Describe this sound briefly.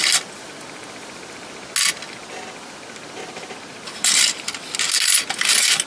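Small metal embellishments clinking and crinkly plastic packaging rustling as they are handled, in several irregular bursts with a sharp click or two between them.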